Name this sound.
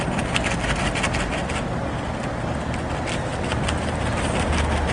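tapping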